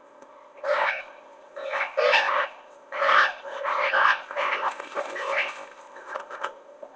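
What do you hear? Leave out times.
Ducks quacking.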